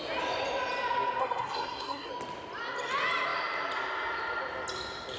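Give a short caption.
Indoor handball game: a ball bouncing on the wooden floor and players and spectators calling out, echoing in a large sports hall.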